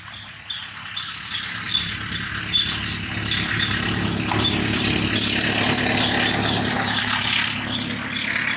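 A rattling, mechanical-sounding noise that builds up, peaks about five seconds in and fades away again, over a faint regular high ticking.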